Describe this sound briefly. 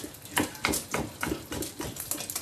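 Knife slicing garlic on a wooden cutting board in quick runs of strokes over the steady hiss of an egg frying in a wok on a gas burner.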